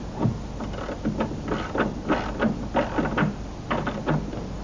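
Socket wrench on a long extension turning the hex-head bolt that adjusts a Mk1 VW Golf Cabriolet's rear side window lengthwise: a run of irregular metallic clicks, about three a second, stopping about four and a half seconds in.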